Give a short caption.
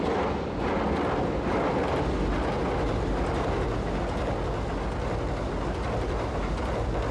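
A KiHa 189 series six-car diesel multiple unit passes close by: diesel engines running and wheels clacking over rail joints.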